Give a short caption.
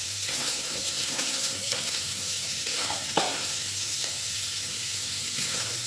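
Stir-frying in a nonstick frying pan: a plastic spatula scrapes and turns sizzling shallots, garlic and chili in hot oil.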